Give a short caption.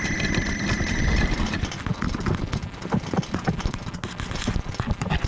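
Experimental sound-art piece: a dense low rumbling noise texture with a thin, steady high tone held for long stretches.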